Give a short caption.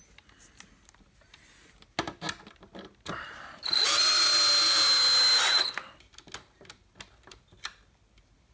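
Power drill driving long screws into a wooden chair frame.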